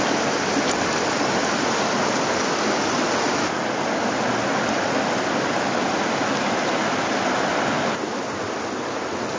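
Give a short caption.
Shallow mountain stream running over stones.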